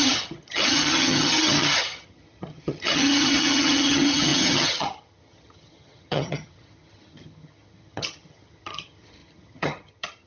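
Handheld cordless drill drilling out the fasteners in a perforated metal speaker plate: three bursts of the motor running at a steady pitch with the bit grinding, the last stopping about four and a half seconds in. After that come a few light clicks and knocks of parts being handled.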